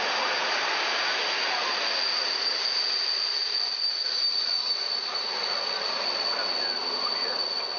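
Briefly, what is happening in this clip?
Czech Railways class 854 diesel railcar and its coaches running past close by, with a steady rumbling rush and a steady high-pitched wheel squeal.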